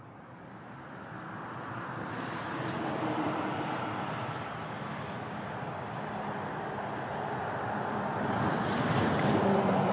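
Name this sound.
jet engine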